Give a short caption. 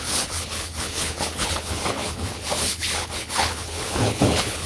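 Cloth wiping and scrubbing over an electric stove's coil burners and a stainless-steel range hood, in many short rubbing strokes.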